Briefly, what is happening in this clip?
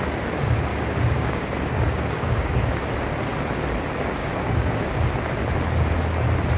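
Heavy rain pouring steadily onto a paved street and rooftops.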